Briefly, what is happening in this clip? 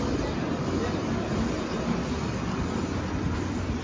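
Alstom Citadis tram pulling away from the stop and running past.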